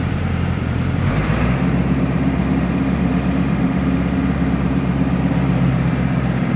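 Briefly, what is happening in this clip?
Tractor diesel engine running the mounted forage chopper.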